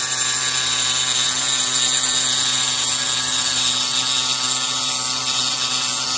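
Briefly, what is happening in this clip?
Angle grinder running with a diamond cutting disc, sawing through a stone slab: a steady motor tone with a high grinding hiss that holds even throughout.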